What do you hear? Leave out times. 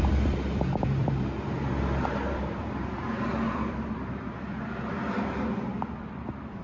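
Yamaha Tracer 700's parallel-twin engine idling steadily, its low hum rising and falling slightly.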